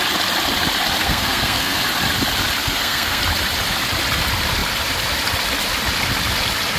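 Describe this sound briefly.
Backyard pond waterfall running: water splashing and trickling down stacked flagstone ledges into the pond, a steady rushing and gurgling, with some low rumbling now and then.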